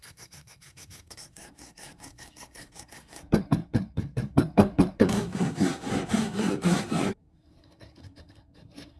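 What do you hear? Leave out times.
Hand tools scraping and carving wood in rhythmic strokes.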